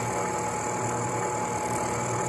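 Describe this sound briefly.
Vertical milling machine running steadily.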